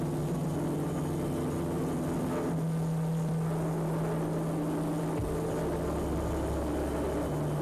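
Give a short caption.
Helicopter engine and rotor running steadily and loud, with held tones that shift in pitch a few times.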